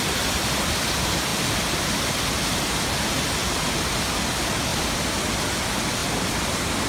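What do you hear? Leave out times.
The Rhine Falls: a broad river waterfall and its rapids, water rushing over rock in a loud, steady, unbroken roar.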